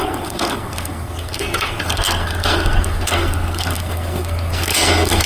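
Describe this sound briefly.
Steel chain clinking and rattling, with scattered sharp metallic clicks from a lever-type chain fence stretcher as its tension is let off the bottom chain.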